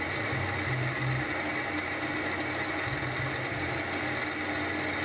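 Small milling machine running steadily with an even whine, its spindle turning an end mill during step-off milling of a miniature camshaft's lobes from steel drill rod.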